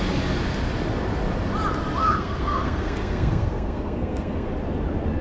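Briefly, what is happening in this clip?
Steady city street noise: traffic and general urban bustle.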